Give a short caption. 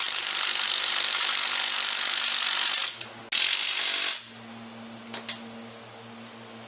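Milwaukee M18 cordless impact driver running a transmission mounting bolt in.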